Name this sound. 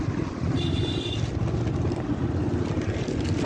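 wind noise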